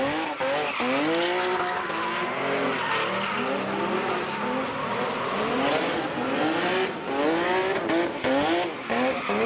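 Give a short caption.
Drift cars sliding sideways: engines revving up and dropping back again and again, over the steady screech of tyres spinning and squealing through the slides.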